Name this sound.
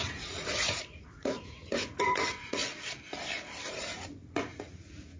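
stirring buttermilk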